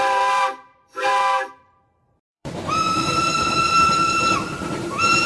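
Two short blasts of an Aermore brass four-chime whistle sounding a chord. Then a single-note steam locomotive whistle, with a strong steam hiss, blows a long blast that breaks off briefly and sounds again.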